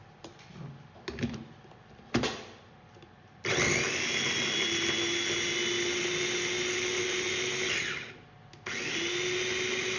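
Electric press-top mini food chopper chopping garlic, onion and chili with a steady motor whine. It runs about four seconds, winds down briefly, then starts again. Before it starts, a few short knocks as the lid is fitted.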